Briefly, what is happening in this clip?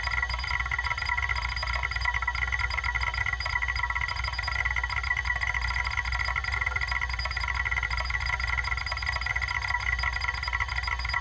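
Kalok KL-320 MFM hard drive running under a surface scan.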